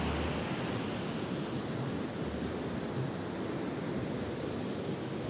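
Big ocean waves breaking and washing on a beach, a steady roar of surf, with wind buffeting the microphone now and then.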